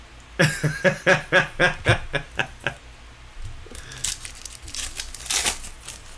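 A man laughs in a string of short, even 'ha' pulses, about four a second, for a couple of seconds. Then a foil card pack's wrapper crinkles and tears as it is pulled open.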